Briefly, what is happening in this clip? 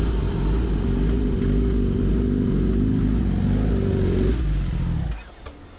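Sport motorcycle engine running low and steady with a deep rumble just after the revs have fallen off.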